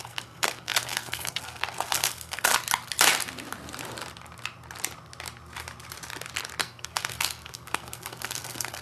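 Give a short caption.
Plastic wrapper of a Fig Newtons cookie package crinkling in bursts as it is handled and turned in the hands.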